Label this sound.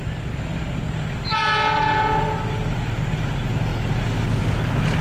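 train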